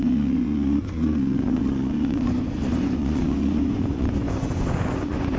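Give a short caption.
Yamaha Ténéré 700's parallel-twin engine pulling at low revs over a rough, holed trail, its note rising and falling with the throttle.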